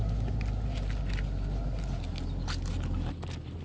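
Fresh banana leaves crackling and rustling in short clicks as they are folded and pushed into the mouths of aluminium drink cans, over a low steady rumble that drops away about three seconds in.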